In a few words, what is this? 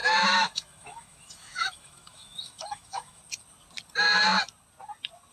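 goose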